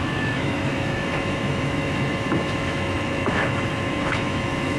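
Steady electrical mains hum with a few faint knocks spread through the second half.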